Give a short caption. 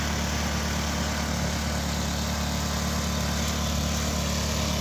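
Engine-driven finger millet thresher running at a steady speed, with an even mechanical drone.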